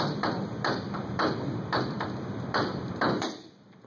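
Chalk on a chalkboard being written with, about ten sharp irregular taps and short scrapes as letters are drawn, stopping about three and a half seconds in.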